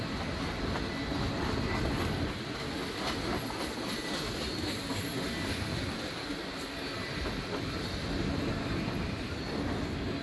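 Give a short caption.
A freight train's cars, mostly covered hoppers, rolling past close by: a steady, loud rumble of steel wheels on rail, with a quick run of clicks as the wheels pass over the track.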